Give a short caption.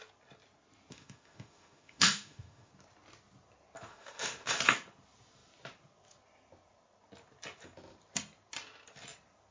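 K'nex plastic connectors and rods clicking and snapping together as a model is assembled, with knocks of parts set down on a wooden tabletop.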